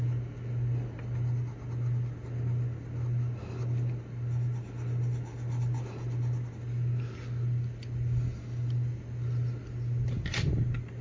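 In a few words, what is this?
hum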